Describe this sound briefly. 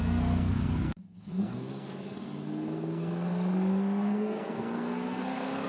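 Land Rover 4x4 driving through deep floodwater: a steady engine and water rumble.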